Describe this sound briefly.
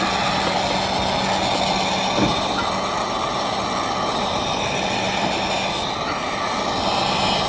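Heat gun running steadily: an even blowing hiss with a faint low motor hum. It is being used to warm and soften the double-sided adhesive holding a car's third brake light.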